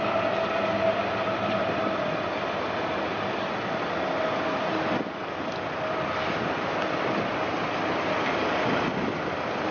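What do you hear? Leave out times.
Mahindra Roxor's turbo-diesel engine idling steadily, heard up close.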